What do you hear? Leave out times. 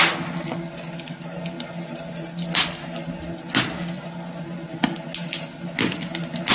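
Wood logs burning in a fireplace, crackling with irregular sharp snaps and pops, some much louder than others, over a faint steady low hum.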